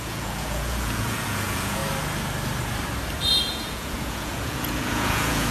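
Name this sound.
traffic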